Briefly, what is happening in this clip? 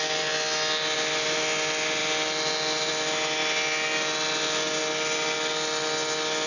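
Wadkin Bursgreen UO2 18-inch thickness planer running steadily alongside a dust collector.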